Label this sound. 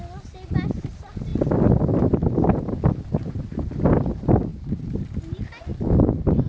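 footsteps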